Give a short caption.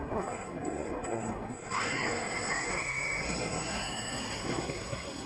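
Electric motor and propeller of a Dynam F4U Corsair RC warbird opening up for takeoff.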